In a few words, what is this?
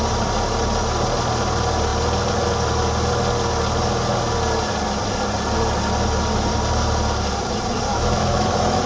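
car engine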